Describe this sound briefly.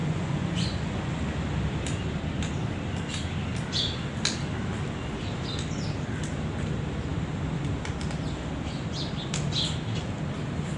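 Small birds chirping now and then in short, high notes, a few louder chirps standing out, over a steady low background hum.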